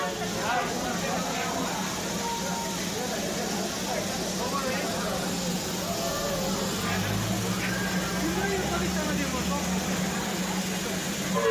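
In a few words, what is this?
steam locomotive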